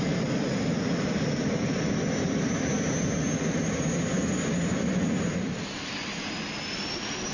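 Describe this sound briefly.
Twin J85 turbojet engines of a Cessna A-37 Dragonfly running as it taxis, a steady high-pitched whine over a broad rush of jet noise.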